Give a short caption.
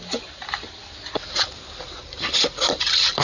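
A hand mixing gram-flour (besan) batter in a stainless steel bowl.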